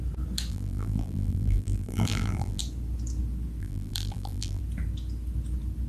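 A handful of scattered sharp clicks and light taps, the loudest a knock nearly two seconds in, over a low steady hum.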